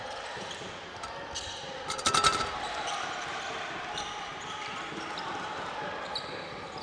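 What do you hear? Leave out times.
Basketball arena sound during live play: a ball dribbling on a hardwood court, sneaker squeaks, and shouting voices over a low crowd murmur.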